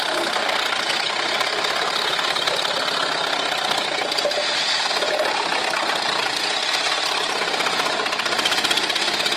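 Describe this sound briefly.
Eschlböck Biber 78 crane-fed wood chipper chipping logs under load: a loud, steady mix of engine and chipping noise.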